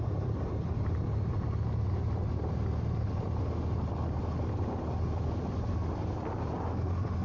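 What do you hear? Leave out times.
Motorcycle engine running steadily at riding speed, a loud low hum, with wind rushing over the camera microphone.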